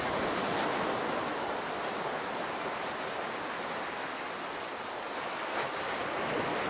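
Ocean surf breaking on a beach: a steady rush of waves, swelling at the start and again about six seconds in.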